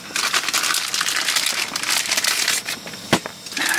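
Plastic bag crinkling and rustling as jars are taken out of it, with a sharp knock about three seconds in as a jar is set down on a cooler lid.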